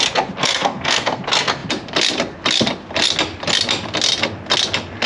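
Ratchet wrench with a 15 mm socket on an extension, worked back and forth to undo a shock absorber mounting bolt: an even run of short pawl rasps, about three a second.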